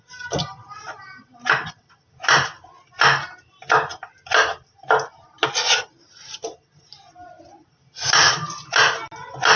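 Kitchen knife cutting potato slices into triangles on a wooden chopping board: about ten sharp knocks of the blade on the board, well under a second apart, with a pause of about two seconds a little after the middle.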